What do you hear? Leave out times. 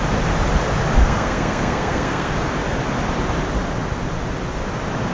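Heavy typhoon rain pouring down: a loud, steady, even rushing noise, with a few light thumps scattered through it.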